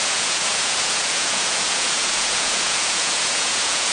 Waterfall in La Palma island (Bosque de Los Tilos)
This is one of the very few Canarian permanent waterfalls. It is located in Los Tilos Forest, a Biosphere Reserve within Las Nieves Natural Park in La Palma (Canary Islands, Spain). It's about 25 meters high and flows into a gorge covered by a thick laurel forest (laurisilva), a tropical ecosystem full of trees and ferns resembling Jurassic Park.
Recorded with Sony PCM-D50's stereo mic.